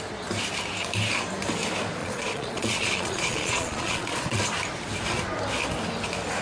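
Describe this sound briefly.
Hand kneading maida and dalda dough in a stainless steel bowl: irregular rubbing and squishing strokes.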